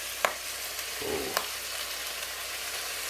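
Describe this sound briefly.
Potatoes, caribou sausage and sauerkraut frying in a pot on a stovetop: a steady sizzling hiss that slowly grows louder, with a few light clicks.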